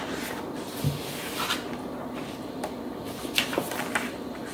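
Sheets of paper being handled and shuffled, a few short crisp rustles with a soft bump about a second in.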